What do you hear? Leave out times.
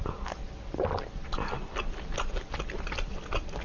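A person chewing and eating close to the microphone, a mouthful of tuna kimchi stew giving many small mouth clicks.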